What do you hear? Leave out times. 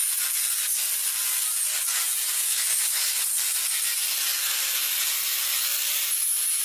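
Handheld angle grinder running steadily against a stamped metal sheet, grinding down spots to prepare the surface for paint.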